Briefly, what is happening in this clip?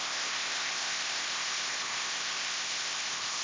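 Loud, steady hiss in a copper smelter's furnace area, where molten copper glows and spills at the furnace mouth.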